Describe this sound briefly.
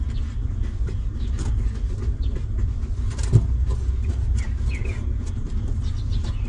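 Newborn puppies suckling and shifting against their nursing mother dog: faint small clicks and a few short high squeaks over a steady low rumble.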